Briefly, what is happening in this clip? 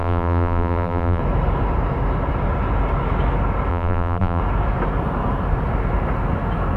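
Steady low rumble of a semi truck's diesel engine and rolling noise, heard from inside the cab as the truck drives across an unpaved yard.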